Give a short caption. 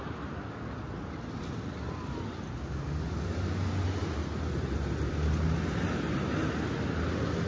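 City street traffic: engines of cars, a bus and motorcycles running and passing.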